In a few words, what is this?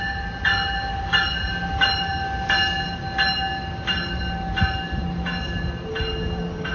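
train bell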